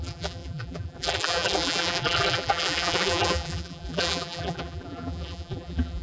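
Small clear plastic bag crinkling as it is handled and opened, with light clicks of loose steel spoke nipples being tipped out onto a pegboard bench. The crinkling runs in bursts from about half a second in until past the middle, then dies away.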